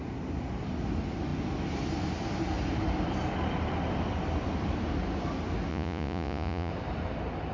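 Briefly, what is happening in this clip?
A Class 153 diesel railcar pulling into a station platform.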